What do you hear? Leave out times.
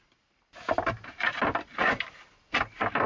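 Wooden boards being worked by hand: a few knocks.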